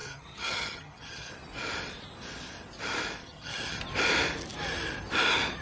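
A person breathing in short, breathy gasps, about one or two a second, growing stronger toward the end.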